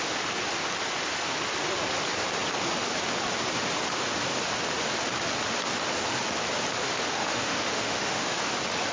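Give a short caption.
Steady rain falling onto the surface of a shallow stream: an even hiss of many drops striking the water, with the odd single drop standing out.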